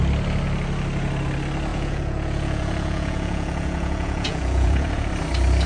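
Excavator engine running steadily while digging out, swelling louder twice in the second half as it takes load, with a brief light knock a little after four seconds in.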